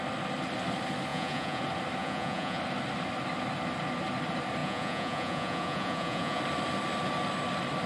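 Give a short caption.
John Deere S780 combine running while harvesting soybeans.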